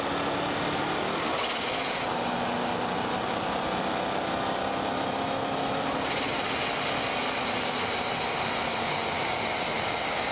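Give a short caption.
Supercharged BMW E38 740iL's V8 accelerating hard through the gears of its six-speed manual. The engine note climbs.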